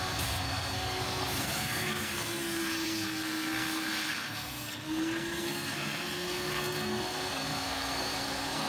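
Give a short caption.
Electric circular saw mounted under a homemade plywood table, used as a table saw, running and cutting through wooden boards.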